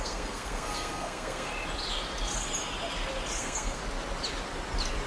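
Several small songbirds chirping and singing: short high chirps and slurred whistled notes come one after another, over a steady background hiss and low rumble.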